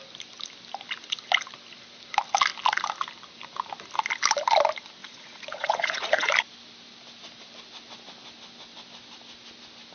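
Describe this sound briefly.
A wire whisk beating wet muffin batter (eggs, yogurt, lemon juice) in a glass bowl.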